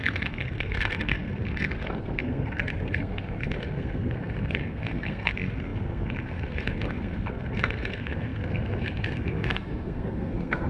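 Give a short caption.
Onboard sound of a motorcycle ridden along a winding road: a steady rumble of engine and wind on the microphone, with a crackling, rasping noise that swells and fades in patches.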